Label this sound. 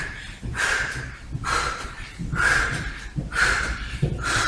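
breathing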